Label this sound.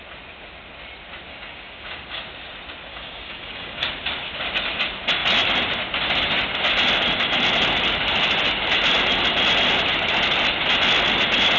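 subway train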